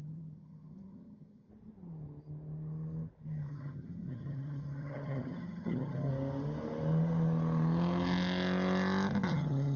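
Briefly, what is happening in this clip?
Rally cars at full throttle on a gravel stage, engines revving hard and changing gear.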